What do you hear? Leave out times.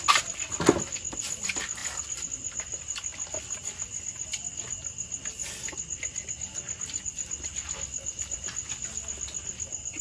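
Crickets trilling steadily, a high-pitched, evenly pulsing chirr.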